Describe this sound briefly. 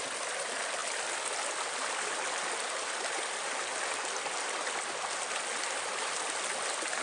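Mountain creek rushing over rocks: a steady wash of running water.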